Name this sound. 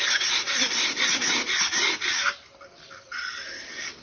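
sharpening stone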